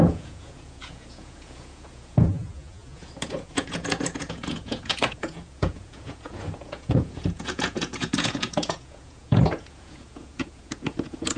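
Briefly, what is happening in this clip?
Workbench handling sounds: an electric hand planer and plywood jig parts set down, shifted and knocked on a wooden bench.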